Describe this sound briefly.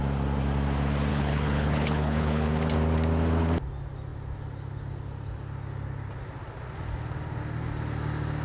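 Motor vehicle engine running steadily at road speed.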